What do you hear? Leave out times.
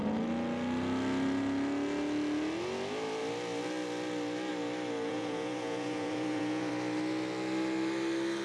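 Supercharged engines of Pro Modified 4WD pulling trucks running at high revs under full load while dragging a pulling sled.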